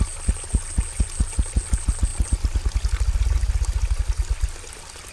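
Male ruffed grouse drumming: its wings beat forward and back to make deep, low thumps. The thumps start slowly, speed up into a rapid blur, and stop about four and a half seconds in.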